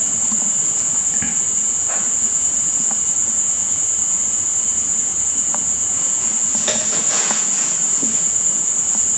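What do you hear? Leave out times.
A steady high-pitched insect trill.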